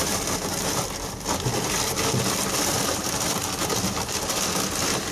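A thin plastic bag rustling and crinkling continuously as hands work bare-root strawberry plants out of it.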